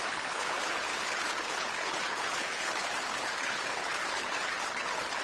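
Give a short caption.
Audience in a hall applauding steadily.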